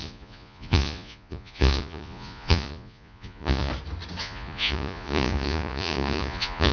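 Hand tools working sticks: sharp knocks on wood about once a second, then a busier stretch of quicker knocking and scraping in the second half.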